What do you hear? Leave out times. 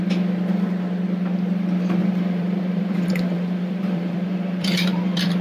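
Stainless-steel dishes and a steel tiffin box clinking and clattering during handling.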